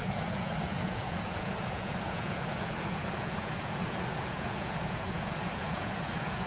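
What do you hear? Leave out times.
Steady roar of a waterfall, a heavy, even rush of water pouring over rock ledges into a pool.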